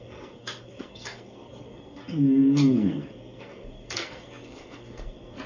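A man's hummed "mmm" of enjoyment while eating, about a second long, wavering then falling in pitch, about two and a half seconds in. Around it, a few light clicks of a spoon and fork against a plate.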